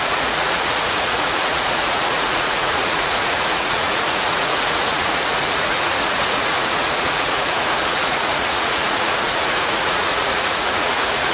Garrison, NY, USA - 5 feet away from a waterfall
Natural white noise. 5 feet away from a waterfall.